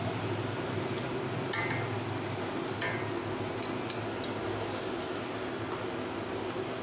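Chopsticks knocking twice against a stainless steel pot, sharp clinks about one and a half and two and a half seconds in, while banana leaves are blanched in boiling water, over a steady background hum.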